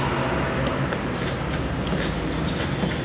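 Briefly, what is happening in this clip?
Close-up eating sounds: chewing with soft wet mouth clicks and smacks, and fingers mixing rice on a stainless steel plate.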